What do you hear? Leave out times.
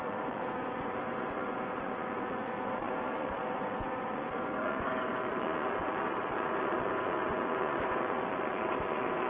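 A paramotor trike's Vittorazi Moster single-cylinder two-stroke engine and propeller running under power.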